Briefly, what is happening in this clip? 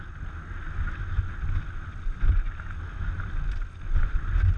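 Downhill mountain bike descending a rough dirt singletrack, heard from a helmet-mounted action camera: constant wind rumble on the microphone with tyre rumble and frequent sharp knocks and rattles from the bike over bumps and drops.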